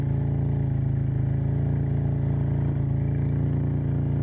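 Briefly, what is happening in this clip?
A 1976 Suzuki RE5's 500cc single-rotor Wankel engine idling steadily.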